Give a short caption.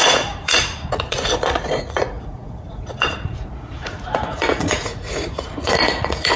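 Metal clinks and knocks as freshly cast aluminum ingots are tapped and knocked out of their molds and set down on firebrick; one mold holds its ingot fast and needs repeated knocking. The blows come in irregular clusters with short ringing.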